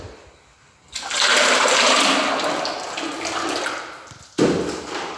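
Wallpaper paste being poured from a bucket, a rushing, sloshing liquid sound that starts about a second in and eases off, then a second, shorter pour.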